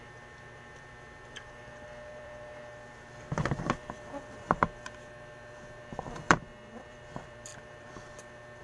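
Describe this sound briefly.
Steady electrical mains hum made of several constant tones.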